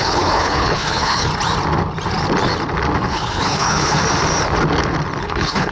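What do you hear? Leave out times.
Onboard sound of a Traxxas 1/16 Gymkhana rally RC car driving on rough asphalt: the electric motor's whine rising and falling with the throttle over loud drivetrain and tyre noise.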